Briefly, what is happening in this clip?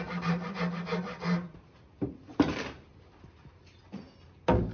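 Wooden stud being cut to fit. A few knocks on wood.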